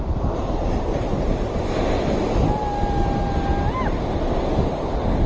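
Sea waves breaking and surf washing up the sand, loud and continuous, with wind buffeting the microphone. Around the middle, a thin steady tone sounds for about a second and a half and rises at its end.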